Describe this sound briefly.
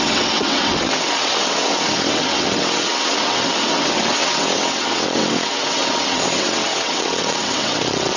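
Fiber laser engraving a steel sledgehammer head: a steady, rapid buzzing crackle as the beam works the metal.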